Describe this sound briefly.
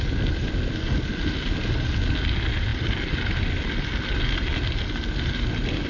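Bicycle rolling steadily along a gravel path: the tyres make a crunching rumble, and wind buffets the bike-mounted camera's microphone.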